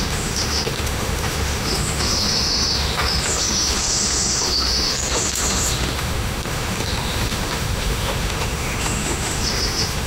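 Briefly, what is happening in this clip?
Small birds chirping in clusters of quick, high, repeated notes, loudest in two longer bouts, over a faint steady outdoor ambience. This is a stock birdsong track.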